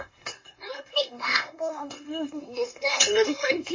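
A young child's high-pitched voice talking in short phrases, with a fork and spoon clinking and scraping on a ceramic plate.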